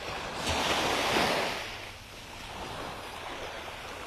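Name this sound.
ocean waves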